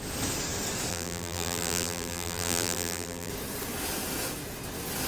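Steady machinery noise aboard a container ship: a continuous low drone with an even hiss over it.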